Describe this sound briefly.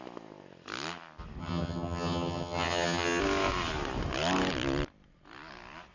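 Motocross dirt bike engines revving hard and backing off the throttle over a series of short clips.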